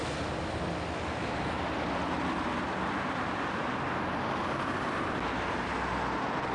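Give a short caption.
Articulated lorries and cars going round a roundabout: diesel engine noise and tyre noise swell and fade as each vehicle passes.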